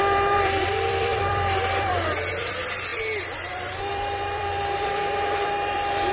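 Electric hydraulic pump of a 1/14-scale RC Volvo EC160E excavator whining steadily as the boom and bucket move. It drops off briefly about halfway and starts again. There are bursts of hissing in the first half.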